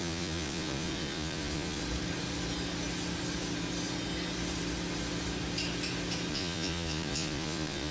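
A steady low mechanical hum with two constant low tones, a motor or fan running, and a few faint light ticks about five and a half seconds in.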